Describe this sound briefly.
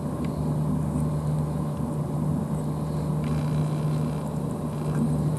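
A steady low mechanical hum, with faint clicks and smacks from two cats eating wet food out of plastic trays.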